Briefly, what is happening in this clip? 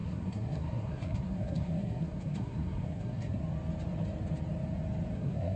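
A John Deere combine and the tractor pulling a grain cart running side by side while the combine unloads wheat through its auger. The engines and machinery make a steady low drone with a faint wavering whine above it.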